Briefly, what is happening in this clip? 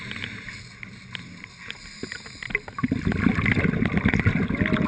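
Scuba diver's regulator breathing heard underwater.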